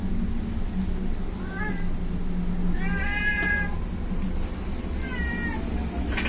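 Cat mewing: three short high-pitched calls, the middle one longest and loudest. A single click comes near the end.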